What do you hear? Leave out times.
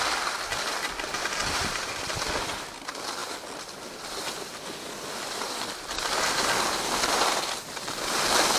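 Skis hissing and scraping over groomed, packed snow, swelling and fading with each turn.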